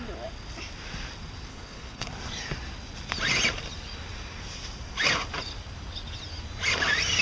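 Scale RC rock crawler with a Hummer body driven in a few short, faint bursts, its electric motor whirring and tyres scrabbling on dirt and rock as it climbs.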